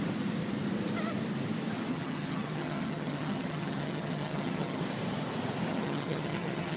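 Steady outdoor background noise with a low, even hum, like distant traffic or a motor, and no distinct events.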